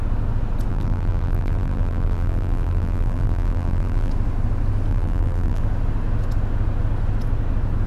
recorded on night ferry travemuende - trelleborg, july 19 to 20, 2008.
Dassow, Germany